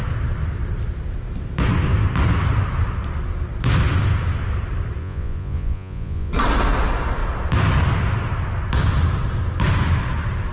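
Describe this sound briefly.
A basketball bouncing on a hard court.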